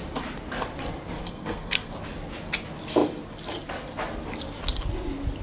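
A man chewing a mouthful of rice and chicken, eaten by hand: wet mouth sounds and lip smacks, a string of short irregular clicks.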